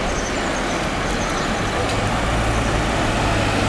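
Slow street traffic: car and van engines running at low speed close by, a steady low hum with road noise that grows slightly louder.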